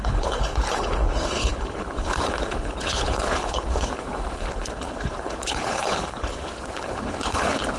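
A metal slotted spoon stirring curry goat in a large steel cooking pot: scraping, with a few sharp clinks of the spoon against the pot.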